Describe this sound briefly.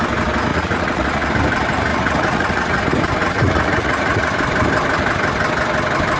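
DAF LF 45.160 refuse truck's four-cylinder diesel engine idling steadily.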